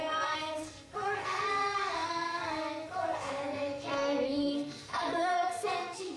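A group of children singing together, holding long notes that rise and fall in phrases of about two seconds, with short breaks between them.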